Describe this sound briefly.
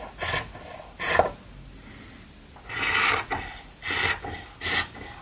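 Scissors cutting through stitched white fabric.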